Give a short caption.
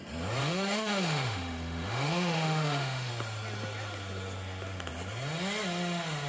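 Chainsaw felling a large oak.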